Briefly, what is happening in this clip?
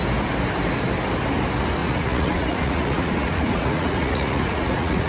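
A small songbird singing a series of short, high, rapid trills over a steady rushing background of the gorge's flowing stream.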